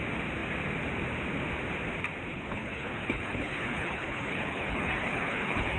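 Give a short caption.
Whitewater rapids rushing close to a kayak, a steady noise of churning water with some wind on the microphone.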